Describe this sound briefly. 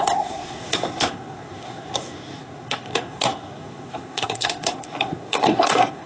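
Click-type torque wrench ratcheting a 13 mm socket on a BMW R1200 GSA's front brake caliper bolts, set to 38 Nm: short runs of light clicks and a few knocks, spread through.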